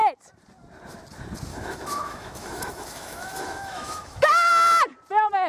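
A pack of foxhounds baying loudly in wavering cries: one at the start, then a long held cry and a quick run of cries near the end. In between come fainter cries further off, and the rustle and thud of someone running over grass.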